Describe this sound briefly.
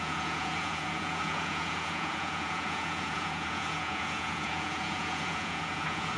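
Sawmill bandsaw running steadily as jati Belanda (Dutch teak) boards are fed through it, a constant machine drone with several steady tones and no pauses.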